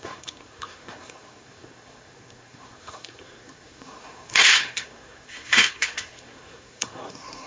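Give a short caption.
Sharp metallic clicks and light clinks of small steel tooling being handled on a watchmaker's lathe while a tiny carbide drill is fitted into the tailstock chuck.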